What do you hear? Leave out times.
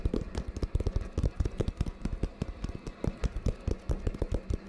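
Rapid fingertip and fingernail tapping on a flat, hard rectangular object, close to the microphone, in quick irregular flurries over a faint steady hiss of rain.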